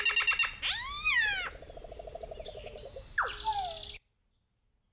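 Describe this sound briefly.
Solitary black cacique (Cacicus solitarius) singing in three separate bouts.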